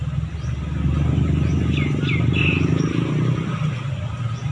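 Street traffic rumble with a vehicle engine passing close by, loudest in the middle and fading after. A few short, falling bird chirps about two seconds in.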